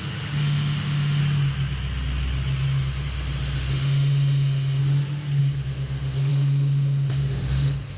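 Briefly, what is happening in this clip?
A vehicle's engine running under varying load.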